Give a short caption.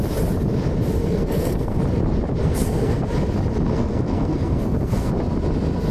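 Mumbai suburban electric local train running at speed, heard from its open doorway: a steady, loud rumble of wheels on the rails, with sharp clicks now and then as the wheels cross rail joints and a faint steady whine underneath.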